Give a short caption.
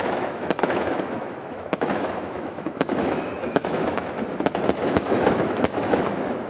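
Aerial firework shells bursting in a rapid, continuous barrage: many sharp bangs over a dense crackle.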